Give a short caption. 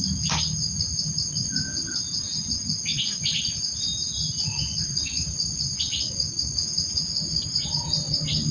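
Insects trilling steadily in two unbroken high-pitched tones, with short faint chirps scattered through.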